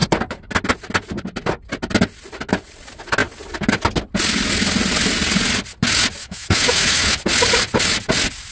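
Body file scraping across a bare sheet-steel truck fender: a run of short, quick scrapes, then about four seconds of longer strokes with brief breaks between them. The filing shows up any low spots left after picking them up from behind.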